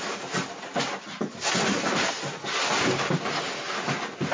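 Rustling and scraping against a large cardboard box, in many short scratchy strokes that fade out at the end.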